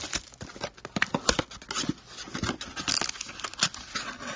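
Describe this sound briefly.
Plastic trading-card wrapping being torn open and crinkled by hand, in irregular bursts of crackling that come and go.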